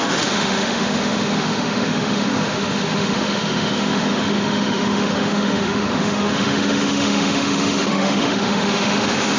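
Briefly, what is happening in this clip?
Doosan DX300LC excavator's diesel engine running steadily under load while its demolition attachment tears into a brick building, with masonry and concrete cracking and crashing down again and again. After a long stretch of crashing the breaking stops and the engine runs on alone.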